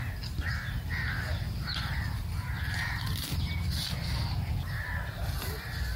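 Crows cawing, a faint run of short caws about one or two a second, over a low steady rumble, with a sharp click about halfway through.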